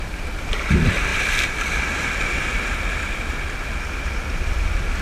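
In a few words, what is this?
surf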